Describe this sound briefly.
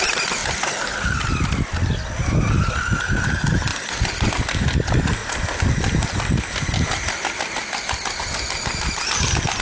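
Electric Traxxas E-Revo RC truck driving, its motor whining up and down in pitch with the throttle, over a fast rattle from the drivetrain and a shredded tyre.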